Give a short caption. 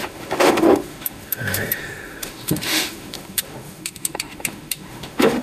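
Ratchet wrench clicking and metal tools clattering in bursts as a nut is run down on a battery cable terminal.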